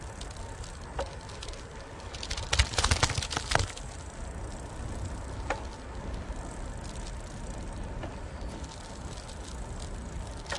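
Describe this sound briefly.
Bicycle riding along a paved path, heard from a handlebar-mounted camera: a steady low rumble of wind and tyres, with scattered clicks and rattles from the bike.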